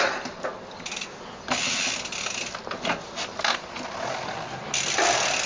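Mountain bike rear hub ratcheting as the bike rolls and coasts, in two buzzing runs of about a second each, with scattered clicks and knocks from the bike in between.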